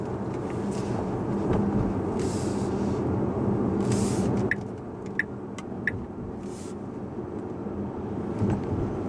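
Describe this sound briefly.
Tyre and road noise from a Tesla Model S's front axle as the car drives, picked up by microphones fixed to the front suspension.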